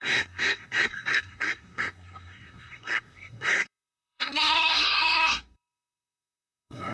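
Female mallard quacking, a run of about ten short quacks over some three and a half seconds, followed by a louder held call about a second long. Near the end a cow starts to moo, the call rising at first.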